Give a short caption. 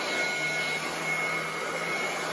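Royal commercial upright vacuum running steadily while being pushed back and forth over carpet.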